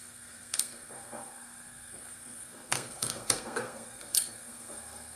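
Scattered sharp metallic clicks of a ratchet and socket working on a valve inspection cap on a Honda CB550 cylinder head. There is a quick run of clicks about three seconds in and a single sharp click about a second later.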